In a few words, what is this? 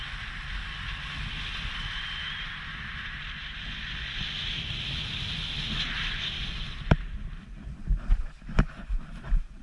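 wind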